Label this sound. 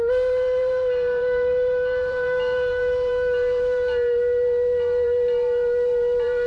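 steam locomotive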